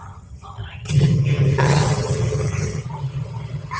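Domestic cat hissing at a hand reaching toward it: a sudden rough onset about a second in, then a long hiss lasting about a second.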